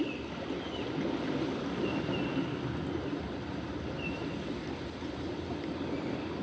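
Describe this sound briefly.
Steady sound of running water, like a stream, with short high chirps now and then.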